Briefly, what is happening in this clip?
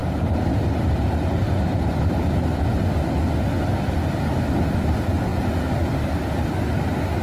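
Sea waves breaking and washing up a sandy beach: a steady rush of surf.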